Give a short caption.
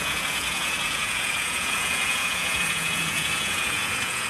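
Tri-ang TT scale 'Windsor Castle' model locomotive running round an oval of track with two coaches: a steady whirr and rattle from its electric motor, gears and wheels on the rails. It swells and fades as the train comes round the oval.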